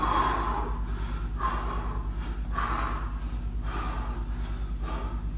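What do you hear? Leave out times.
A man breathing hard from exertion in an interval workout.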